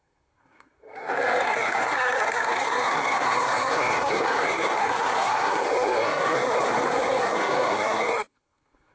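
Electric metal-cutting chop saw spinning up about a second in and cutting through a rusty steel channel, with a loud, steady grinding whine. It cuts off suddenly near the end.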